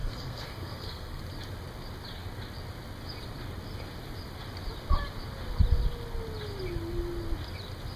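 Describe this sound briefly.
Indoor cat giving two long, drawn-out yowls, a territorial warning at a strange cat outside the glass door.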